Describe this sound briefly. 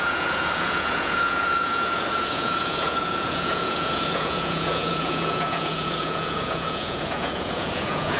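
Heavy-haul truck convoy with a long multi-axle trailer rolling past: a steady drone of many tyres and engines.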